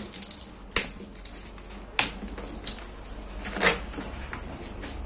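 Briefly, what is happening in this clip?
Plastic and nylon fabric crinkling and rustling as a square delivery backpack is unpacked and handled.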